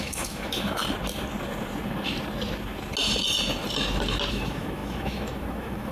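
Cutlery clinking and scraping against a plate while a meal is eaten: scattered short taps, with one louder, longer scrape about three seconds in.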